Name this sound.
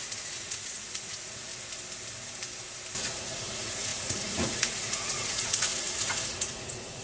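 frying food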